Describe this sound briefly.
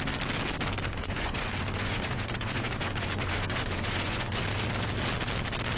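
V-twin engine of a 2007 Harley-Davidson Softail Custom running under way as the bike pulls off and rides down the road.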